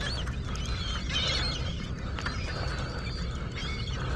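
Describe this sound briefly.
A flock of birds calling, with many short overlapping chirps throughout, over a low steady rumble.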